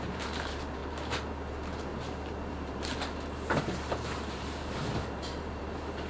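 Packaging being handled in an opened cardboard box: scattered rustles and crinkles of wrapping and cardboard, the strongest about three seconds in, over a steady low hum.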